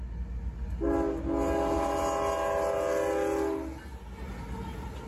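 CSX freight locomotive's air horn sounding one long blast of several notes at once, about three seconds, as it comes up to the grade crossing, over the steady low rumble of the approaching double-stack train.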